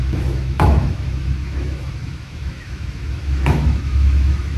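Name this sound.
knock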